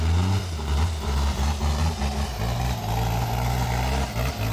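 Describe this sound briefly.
Modified off-road 4x4's engine running hard under load, revving up and down in steps as it claws through mud.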